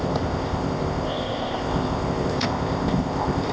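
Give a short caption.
Street noise from a moving bicycle in city traffic: a steady low rushing of passing traffic and air over the camera.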